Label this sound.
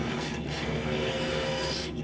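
drill press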